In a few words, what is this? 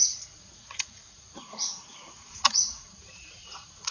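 bird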